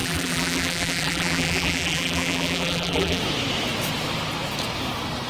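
Motor vehicle rumble, a low engine hum with road hiss, slowly fading away.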